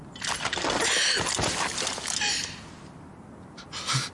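A person's ragged, gasping sob, loudest about a second in, followed by a shorter breath near the end.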